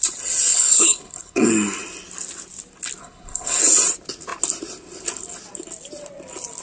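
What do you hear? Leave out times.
Close-up eating sounds: chewing and lip smacking as rice, curry and omelette are eaten by hand from a steel plate, with fingers squishing through the food. Short sharp smacks keep coming.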